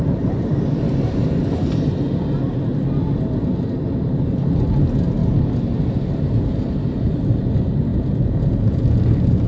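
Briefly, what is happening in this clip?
Road and engine noise inside a car moving at highway speed.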